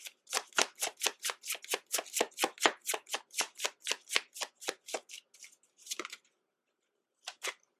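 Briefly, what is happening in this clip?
A deck of tarot cards being shuffled by hand.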